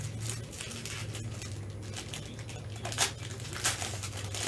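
Plastic card-pack wrapping crinkling and crackling in gloved hands as the pack is opened, with a few sharper crackles about three and four seconds in, over a low steady hum.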